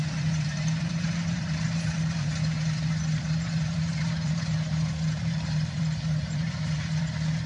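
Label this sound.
tractor engine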